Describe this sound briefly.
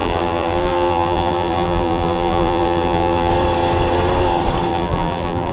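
Jawa 555 moped's 50 cc two-stroke single-cylinder engine running under way, its pitch rising and falling with the throttle.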